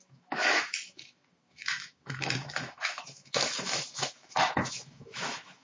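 A sealed hockey card box being opened by hand: cardboard and wrapping tearing and crinkling in irregular bursts, with a sharp knock about four and a half seconds in.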